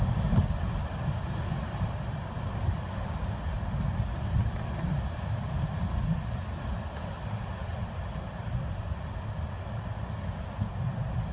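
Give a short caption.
Hurricane-force wind with driving rain.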